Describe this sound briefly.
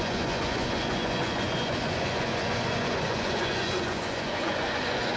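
A freight train of coal gondolas rolls past close by: a loud, steady rumble of steel wheels on the rails with thin, steady squealing tones over it.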